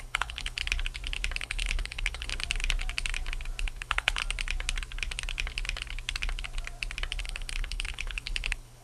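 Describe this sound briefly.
Fast, continuous typing at about 108 words per minute on a Glorious GMMK Pro mechanical keyboard with a polycarbonate plate, no foam, no standoffs and lubed Holy Panda tactile switches: a dense, clacky run of keystrokes.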